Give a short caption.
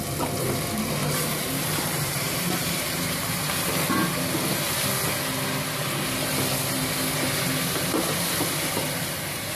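Marinated chicken frying in an aluminium pot with fried onions and tomatoes, a steady sizzle as a steel ladle stirs it, with a few scattered clinks and scrapes of the ladle against the pot.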